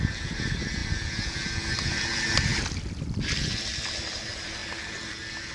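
Battery-powered electric motor of a Nikko Stinger 2 RC speedboat whining as the boat runs across the water, heard against wind rumble on the microphone. The high whine cuts out briefly about two and a half seconds in, then picks up again.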